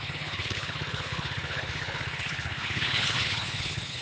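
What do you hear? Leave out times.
Small motorcycle engine of a tuk-tuk running steadily with a fast, even putter.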